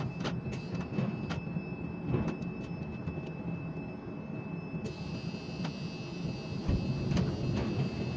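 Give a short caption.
Ship-to-shore quay crane heard from the operator's cab while the spreader is hoisted and trolleyed: a steady low machinery hum from the crane drives with a faint steady whine, and scattered clicks and knocks throughout.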